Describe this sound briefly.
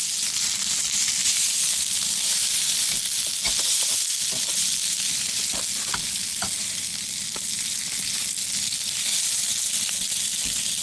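Cevapcici (minced-meat sausages) sizzling on the hot flat griddle plate of a portable Ogrill gas grill. It is a steady frying hiss with scattered sharp pops.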